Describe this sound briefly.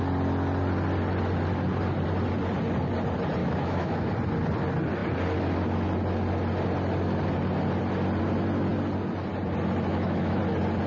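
Motorcycle engine running while riding along, with wind rushing over the microphone.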